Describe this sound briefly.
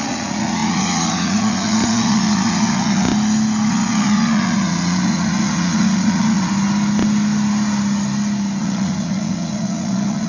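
Modified off-road 4x4 engines labouring up a rutted dirt track, the revs rising and falling repeatedly.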